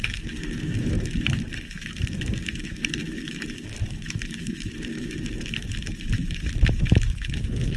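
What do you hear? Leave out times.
Underwater sound through a camera's waterproof housing: a muffled, uneven low rumble and sloshing of water moving past it, with scattered faint crackling.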